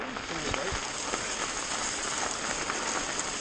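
29er mountain bike tyres rolling over a snow-covered forest track: a steady crackling hiss that starts abruptly just after the beginning.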